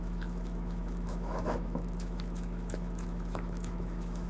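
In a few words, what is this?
microwave oven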